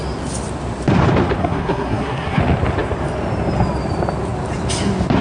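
Aerial fireworks shells bursting in a display: a sharp, loud boom about a second in that rolls off into a long rumble, and another boom near the end.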